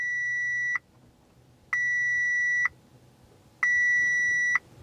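2013 Audi A4's dashboard warning chime beeping three times, each a steady high beep of about a second, roughly two seconds apart. The chimes are set off while the ECU is being flashed with a new tune, an expected side effect of the reprogramming.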